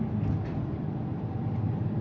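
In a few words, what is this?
bus engine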